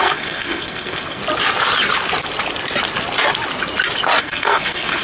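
Metal spoon stirring a pot of potato greens cooking over a wood fire, with scattered sharp clicks of the spoon against the pot.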